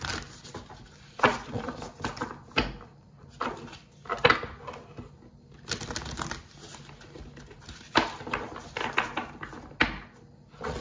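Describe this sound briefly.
A deck of oracle cards being shuffled and handled by hand.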